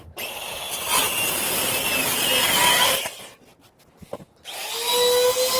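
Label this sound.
circular saw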